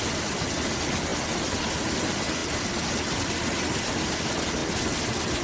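Steady drone of an aircraft's engines and rushing air, heard on board, with an even hiss over a low rumble.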